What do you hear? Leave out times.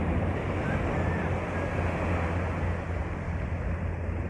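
Small sea waves washing steadily onto a sandy beach, with wind rumbling on the microphone.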